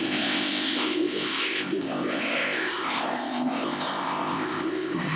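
Mega truck engine revving hard, its pitch climbing and dropping several times as the driver works the throttle over the dirt course.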